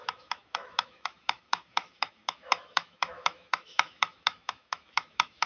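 Plastic toy knife chopping a plastic toy bell pepper on a plastic toy cutting board: quick, even taps at about four a second.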